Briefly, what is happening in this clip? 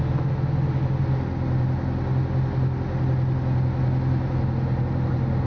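Fire engine's engine idling steadily, a constant low hum.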